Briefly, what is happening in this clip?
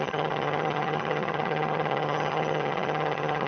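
Steady whir and hum of a film projector running, with one constant high-pitched tone over it and no change in speed.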